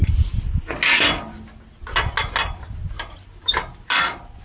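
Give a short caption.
Birds calling in a string of short calls.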